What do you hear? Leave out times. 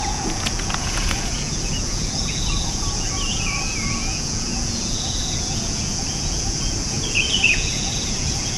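Small birds calling with scattered short chirps and a few quick trills, over a steady high insect drone and a low rumble of wind on the microphone.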